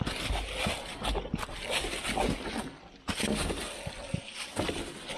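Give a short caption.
Dry fallen leaves crunching and rustling under footsteps and bike tyres as a mountain bike is pushed up a steep leaf-covered slope.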